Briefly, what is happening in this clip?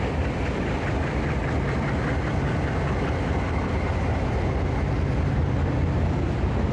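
Freight train led by Alco diesel locomotives passing close by, with the engines running and steel wheels rolling over the rails.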